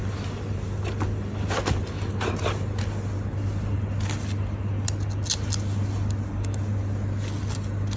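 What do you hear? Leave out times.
Hands handling a card binder with plastic sleeve pages and its tissue-paper wrapping: scattered rustles and a few sharp taps, over a steady low hum.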